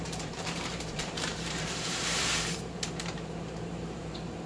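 Olive oil heating in a frying pan on a gas stove: a faint crackle with scattered light ticks over a steady low hum. There is a brief louder rush of hiss about two seconds in.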